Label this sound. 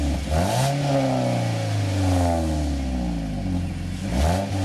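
car exhaust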